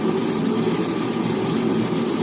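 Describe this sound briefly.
Diced pork and mixed vegetables frying in a nonstick pan: a steady low rushing noise with a few faint pops.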